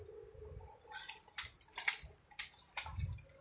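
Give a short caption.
Scattered clicks and rustles with a few soft thuds: footsteps on gritty concrete and the camera being handled. There is no steady motor or fan sound.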